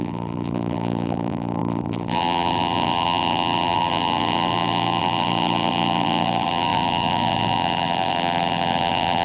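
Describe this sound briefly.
Small pressure washer running with a steady whine, its spray hissing against a mower deck.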